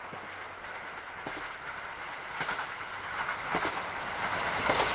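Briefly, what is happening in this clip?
Train passing close by, its wheels clattering over the rail joints.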